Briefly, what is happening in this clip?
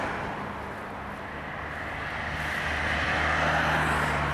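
Road traffic: cars passing one after another, the tyre and engine noise swelling and fading several times.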